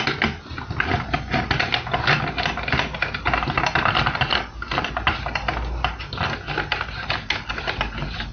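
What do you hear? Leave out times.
Quick, irregular small clicks and light knocks of a lampshade and its plastic fitting being twisted and rattled on a lamp's bulb holder to work it loose.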